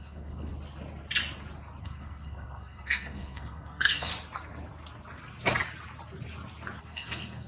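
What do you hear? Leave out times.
Long-tailed macaques giving short, sharp, high-pitched alarm calls at a python, about a dozen scattered calls of varying loudness, with a faint steady low hum underneath.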